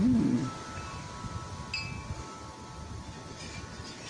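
Wind chimes ringing in the wind: several long, lingering tones, with a fresh strike about two seconds in.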